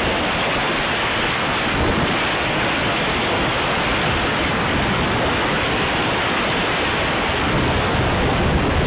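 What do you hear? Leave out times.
Steady roar of road and wind noise from a vehicle driving at speed, with a faint high whine.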